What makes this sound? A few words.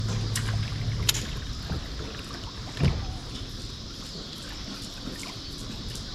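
trolling motor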